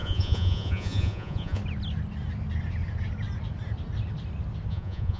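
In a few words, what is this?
birds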